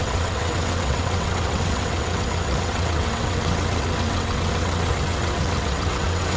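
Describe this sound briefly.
Cessna 152's four-cylinder Lycoming piston engine and propeller running steadily at low power, heard from inside the cabin as a loud, even low drone.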